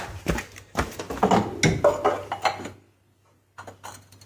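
Clatter of a metal oil filter wrench being fitted onto a car's oil filter: quick clicks and scrapes for about three seconds, then a short pause and a few light clicks.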